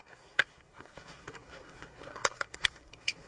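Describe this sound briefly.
Plastic blister packaging of a Hot Wheels die-cast car crinkling and crackling as it is torn open by hand, with sharp snaps and clicks.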